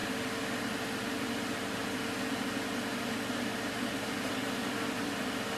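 Refrigerant recovery machine running steadily with a constant hum, pulling refrigerant out of a reach-in freezer's system through the high side.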